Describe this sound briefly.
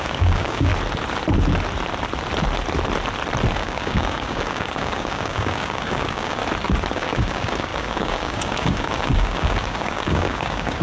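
Heavy rain falling steadily on the fabric of a pop-up tent, heard from inside: a constant hiss with many separate drops striking the canopy.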